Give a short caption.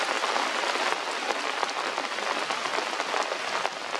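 Steady rain falling on forest leaves: an even, unbroken hiss.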